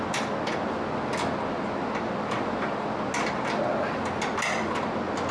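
Irregular small clicks and knocks from terminals being worked off the studs of a MIDI fuse holder by hand, over a steady background hiss. The loudest knock comes near the end.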